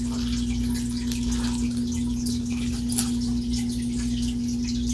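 A steady single-tone hum, with a few faint clicks and rustles over it.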